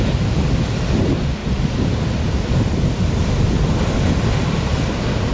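Heavy surf breaking over a rocky shore: a steady low rumble and wash of big waves, with wind buffeting the microphone.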